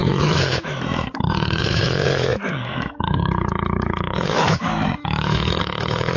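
Leopard giving a series of four long, rough calls, each about one to two seconds long, with short breaks between them.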